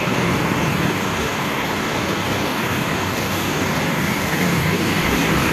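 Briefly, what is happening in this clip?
Heavy engine running steadily, as from a truck-mounted crane, under a haze of street noise.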